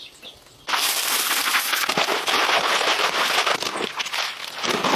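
Wet concrete being poured into a wooden form and worked with a wooden stick: a dense, gritty crackling and scraping that starts abruptly about a second in.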